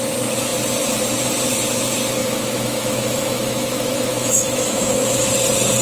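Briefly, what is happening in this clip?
Metal lathe running as a cutting tool turns a motorcycle magneto flywheel housing, a steady machine hum.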